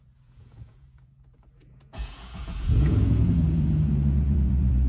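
2008 Chevrolet Corvette V8 with an upgraded exhaust starting, heard from inside the cabin. About two seconds in the starter cranks briefly, the engine fires with a flare of revs about a second later, then settles into a steady, loud idle.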